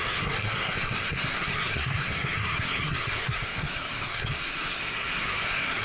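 Riding noise from a bicycle on city pavement, picked up by a camera mounted on the bike: a steady low rumble with many small irregular knocks and rattles as it rolls over the surface. City traffic hisses behind it, and things ease slightly near the end as the bike slows.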